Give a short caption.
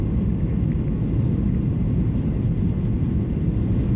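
Steady low rumble of cabin noise inside a Boeing 737-800 descending to land: its CFM56-7B jet engines and the airflow over the fuselage, heard from a window seat.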